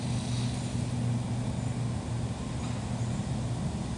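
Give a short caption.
Steady background rumble of road traffic with a constant low hum.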